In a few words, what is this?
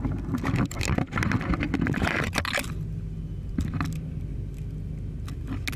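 branches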